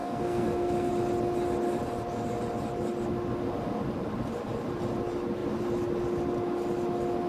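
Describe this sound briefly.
Wood lathe running while a narrow chisel cuts a spinning wooden shift knob.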